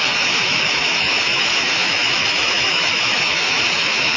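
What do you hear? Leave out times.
Sonerai I's engine and propeller in cruising flight, heard from the cockpit together with the rush of air past the canopy: a steady, unchanging drone and hiss.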